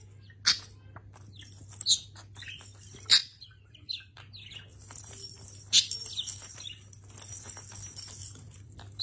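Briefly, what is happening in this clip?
Budgerigar giving short chirps at irregular intervals, mixed with sharp taps and clicks as it pecks and pushes a wooden toy stand with a wheel of plastic balls.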